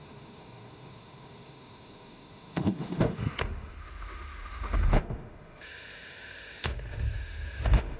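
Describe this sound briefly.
Homemade MAPP-gas propane gun ('plasma rifle') firing over and over.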